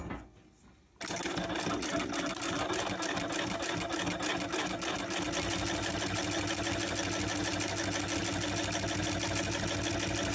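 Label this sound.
sewing machine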